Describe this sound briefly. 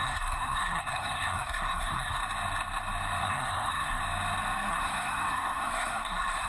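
Winged dirt-track modified race car's engine running loud and steady, heard from the cockpit, its pitch rising with throttle a couple of times, with short knocks and rattles from the chassis over the dirt.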